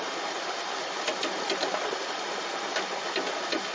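Paddlewheel aerator running on a fish pond: its motor hums steadily under the churning splash of water, with short sharp clicks at irregular intervals, several close together in the middle.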